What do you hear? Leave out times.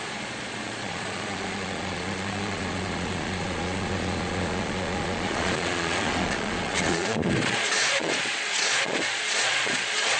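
Exhaust of a 9th-generation Honda heard at the muffler-equipped tailpipe, idling with a steady hum. It is broken by quick throttle blips that rise and fall.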